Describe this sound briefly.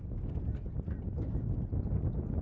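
Wind buffeting an outdoor microphone: a steady, low, fluctuating rumble.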